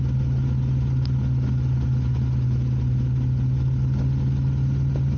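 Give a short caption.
Yamaha Super Ténéré XT1200Z's 1200 cc parallel-twin engine running at a steady, even pitch while the motorcycle rides through heavy rain. A faint hiss of rain and spray lies under the engine.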